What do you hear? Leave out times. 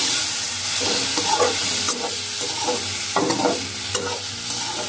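Potato wedges frying and sizzling in a kadhai, stirred and scraped with a perforated metal spatula.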